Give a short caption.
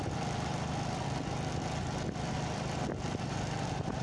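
A vehicle's engine running steadily while driving.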